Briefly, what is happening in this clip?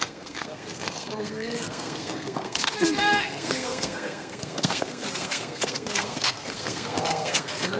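Brooms and sticks clacking and scraping against each other and the wet pavement in a scrappy broomball scrum, with running footsteps and scattered shouts from the players.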